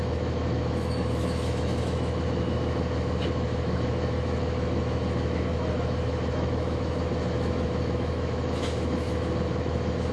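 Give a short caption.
Cummins ISC inline-six diesel engine of a 1999 Nova Bus RTS, heard from on board the bus, running steadily as a constant low drone with a steady whine above it. A few light clicks come through at times.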